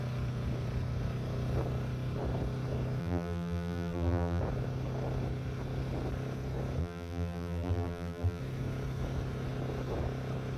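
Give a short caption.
Motorcycle engine running steadily under way, heard from the rider's seat.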